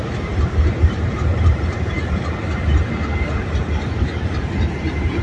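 Diesel-electric locomotive 6017 running close by, a steady low rumble.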